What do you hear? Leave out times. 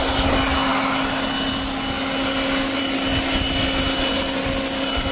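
Corded electric Bosch UniversalGardenTidy 3000 garden blower-vacuum running, blowing leaves: a steady motor whine over rushing air.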